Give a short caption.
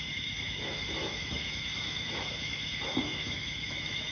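Steady, high-pitched chorus of night insects, continuous throughout, with a few brief noises over it.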